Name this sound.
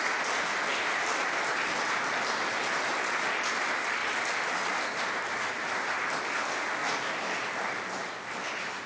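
applause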